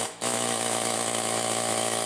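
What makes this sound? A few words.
air chisel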